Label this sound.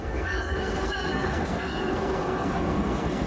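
freight train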